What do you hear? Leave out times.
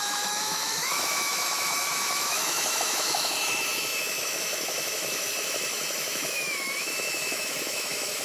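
An 18-volt cordless drill driving a homemade boat propeller, its motor whining steadily under load, over the rushing noise of churned water.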